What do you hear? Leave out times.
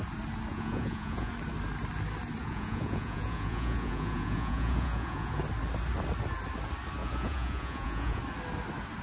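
Heavy diesel dump truck running with a steady low rumble while its hydraulic hoist tips the loaded bed.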